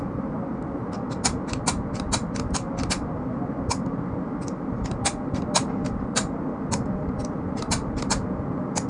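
Sharp metallic clicks and clacks of a 30 bore TT pistol's parts being fitted and worked by hand as the pistol is reassembled: irregular, a couple a second, starting about a second in and stopping near the end.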